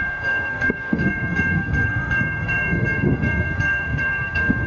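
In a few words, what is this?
crossing bell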